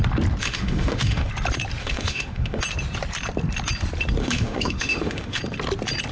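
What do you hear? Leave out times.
A hand-held pronged scraper raking and knocking against barnacles and mussels on a piling, a rapid, irregular run of sharp scrapes, cracks and clinks of shell. Scraping the shells loose is the chum method known as ringing the dinner bell, which brings sheepshead in to feed.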